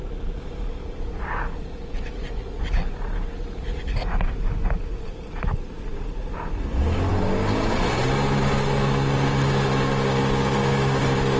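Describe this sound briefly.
Sea-Doo personal watercraft engine heard from on board.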